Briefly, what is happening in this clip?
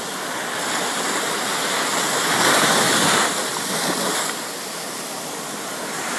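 Ocean surf breaking and washing up a sandy beach.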